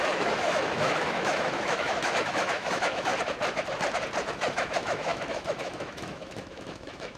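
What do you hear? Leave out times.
Dense crackling rustle of a large sheet of crinkly stage material being shaken and rippled across the floor.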